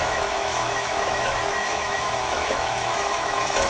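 KitchenAid Ultra Power stand mixer running steadily, its flat beater churning cream cheese in a glass bowl.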